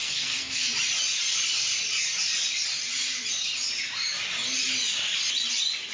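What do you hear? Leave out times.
Many caged small parrots, lovebirds and budgerigars, chattering and chirping all at once in a loud, unbroken din.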